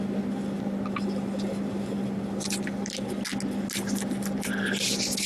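Trading cards and plastic being handled: a run of light crinkling clicks and a short rustle, starting about two and a half seconds in, over a faint steady low hum.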